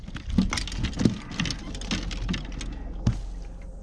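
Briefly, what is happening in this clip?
Irregular knocks, taps and clatter as a rainbow trout in a landing net is handled on the boat's deck, over a low steady rumble.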